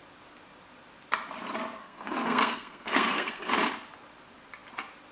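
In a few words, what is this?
toy truck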